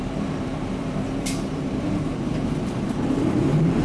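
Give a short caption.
Mitsubishi Fuso Aero Midi MK bus's 6M61 inline-six diesel heard from inside the cabin, idling steadily while the bus stands still.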